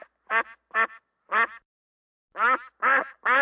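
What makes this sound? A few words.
duck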